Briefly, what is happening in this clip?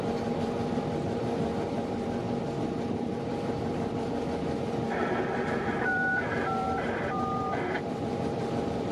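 Steady drone of a diesel locomotive's engine pulling a moving train, with rumbling wheel and rail noise, heard from aboard.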